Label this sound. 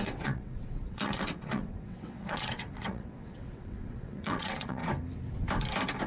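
ratchet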